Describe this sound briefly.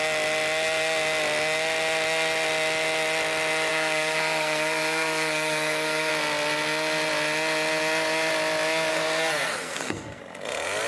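Gasoline chainsaw running at full throttle, cutting steadily through the logs of a log cabin wall.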